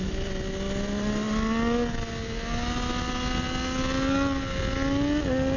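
Triumph Daytona 675R's inline three-cylinder engine, breathing through a full 60 mm aftermarket exhaust line with a Lextek silencer, pulling on the road with its pitch climbing slowly and a brief break near the end. Wind rush on the microphone lies under it.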